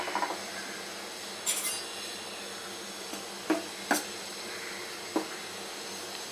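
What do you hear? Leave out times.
Steel spoon and small pan clinking and scraping against a stainless steel bowl as hot oil is poured into gram flour and stirred in: a dozen or so short, irregular metal clicks and knocks.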